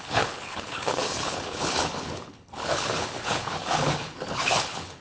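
Plastic wrap and adhesive protective film crinkling and rustling as it is pulled and peeled off a robot vacuum, in short irregular bursts with a brief pause partway through.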